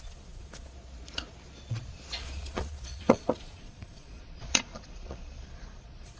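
Chopsticks clicking against porcelain rice bowls: scattered light clicks, the sharpest a pair about three seconds in.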